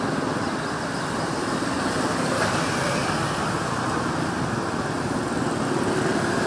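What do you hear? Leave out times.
Steady city street traffic noise.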